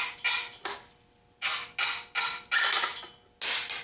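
Ratchet wrench clicking in short metallic bursts, about ten in four seconds, as it is worked back and forth on a nut welded onto a broken bolt.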